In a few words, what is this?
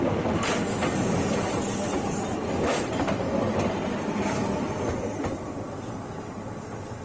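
electric train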